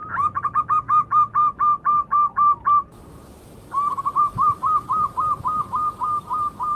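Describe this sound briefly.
Zebra doves cooing.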